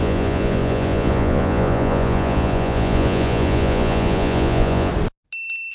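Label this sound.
flowing water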